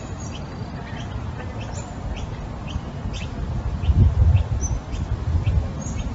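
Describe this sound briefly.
Birds calling outdoors: a steady scatter of short, high chirps.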